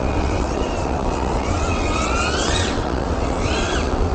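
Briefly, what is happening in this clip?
Small FPV quadcopter's electric motors whining, the pitch rising and falling as the throttle is worked, over a steady low rumble.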